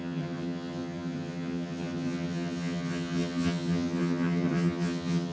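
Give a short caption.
Empty coal hopper cars of a freight train rolling past: a steady rumble of steel wheels on rail.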